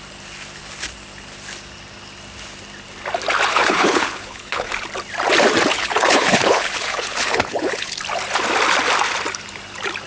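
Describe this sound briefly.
Water splashing in several bursts as a jaguar wades through a shallow river.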